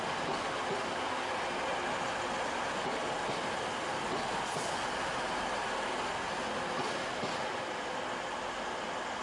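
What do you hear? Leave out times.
TransPennine Express diesel multiple units running through the station. First a unit rumbles along the platform with wheel-on-rail noise.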